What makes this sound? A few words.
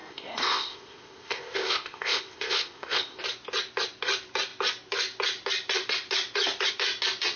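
kitchen utensil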